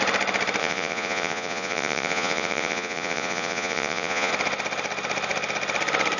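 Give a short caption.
Juki TL-2010Q semi-industrial straight-stitch sewing machine running at speed, a rapid, even clatter of the needle and mechanism as it free-motion quilts with the feed dogs lowered.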